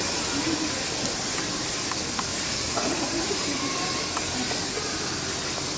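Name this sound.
ambience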